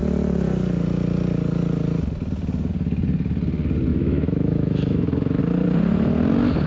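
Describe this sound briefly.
Dirt bike engine heard on board as it pulls away from a stop and accelerates, its pitch climbing and dropping again several times through the gear changes.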